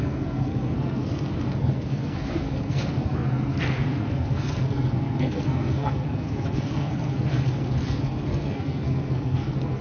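Steady low hum of supermarket refrigeration equipment at an open meat display case, with a few faint rustles and clicks from plastic-wrapped meat packages being handled.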